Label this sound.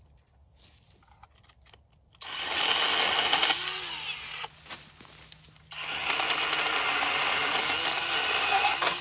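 chainsaw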